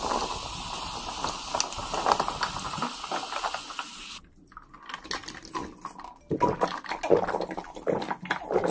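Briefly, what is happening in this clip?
Close-miked noodle slurping and chewing.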